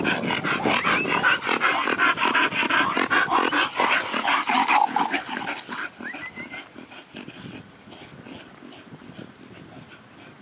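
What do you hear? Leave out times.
Two bull terriers vocalising as they play-fight, a dense run of rapid dog sounds.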